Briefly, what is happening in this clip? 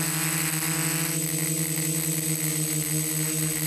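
Four brushless motors and propellers of a DJI F450 quadcopter running steadily, a constant-pitched buzz picked up by the KeyCam #16 camera mounted on its frame.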